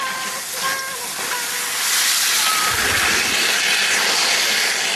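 Skis hissing and scraping over snow as a small child skis past close by, swelling twice in the second half. A brief voice calls out near the start.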